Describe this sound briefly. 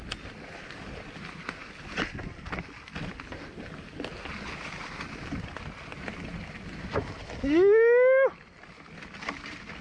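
Mountain bike rolling over a rough dirt trail: a steady rumble with rattles and knocks, and wind on the microphone.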